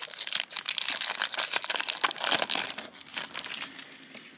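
Foil wrapper of a Fleer basketball card pack being torn open and crinkled, a dense crackling that dies down about three seconds in.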